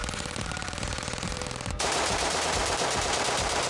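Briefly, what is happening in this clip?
Rapid fully automatic rifle fire in two long strings.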